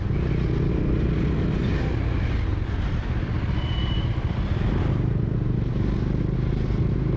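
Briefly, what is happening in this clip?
Motorcycle ride recorded from the bike: the engine running steadily at low speed under wind and road noise.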